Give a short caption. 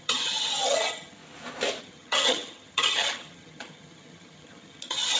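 Metal spatula scraping and clattering against a wok while stir-frying rice vermicelli, in irregular strokes and quick runs of strokes with short pauses between.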